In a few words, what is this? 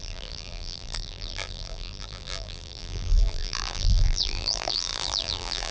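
bird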